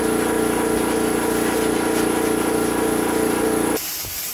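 A small engine runs steadily with an even, slightly pulsing hum, then stops abruptly near the end, leaving a faint hiss.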